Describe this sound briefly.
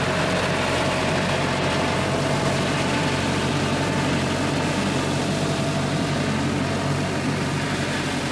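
A farm tractor's engine runs steadily while its rotary implement works the grass, with a broad noisy rush over the engine hum. The whole sound grows steadily fainter as the tractor moves away.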